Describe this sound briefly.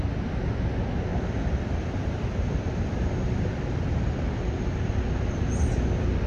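Steady low outdoor rumble with faint steady hums running through it.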